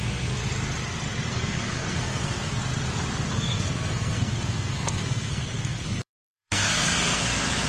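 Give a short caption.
Steady road traffic, motorbike and car engines running past.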